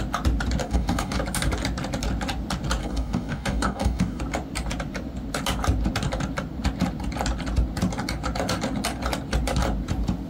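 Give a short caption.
Continuous fast typing on a Skydigital NKEYBOARD NKEY 8K membrane gaming keyboard: a dense, irregular stream of keystrokes.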